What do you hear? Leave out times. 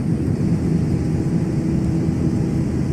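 Airliner's turbofan engines at takeoff power heard inside the cabin from a window seat over the wing.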